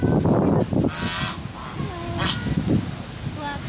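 Geese honking, a few short calls in the second half, alongside people's voices.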